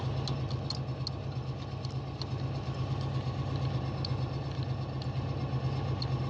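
An engine idling steadily, with a few faint clicks over it.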